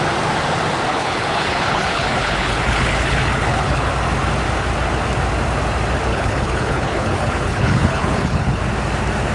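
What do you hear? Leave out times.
Diesel locomotive drawing slowly closer, its engine running with a low, steady note.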